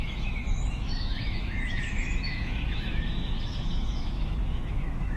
05:15 Berlin, Königsheide, Teich - pond ambience